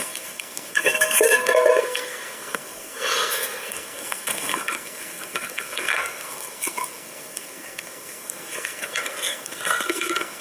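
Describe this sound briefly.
Metal camp cookware being handled: scattered clinks and clanks with short ringing tones, between stretches of softer rustling.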